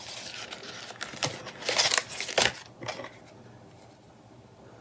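Sheets of printed card stock rustling as they are handled and shuffled, with several sharper crackles over the first three seconds.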